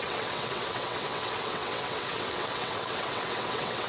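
A wok of coconut-milk lodeh with bamboo shoots and tofu boiling, the coconut milk frothing up with a steady bubbling hiss.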